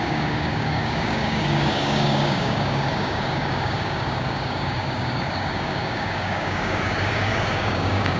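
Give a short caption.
Vintage buses' diesel engines running as a line of old buses moves along the street.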